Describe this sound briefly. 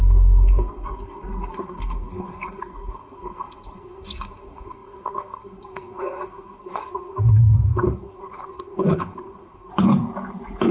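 Close-miked mouth sounds of someone eating saucy black bean instant noodles: wet chewing, slurping and soft clicks.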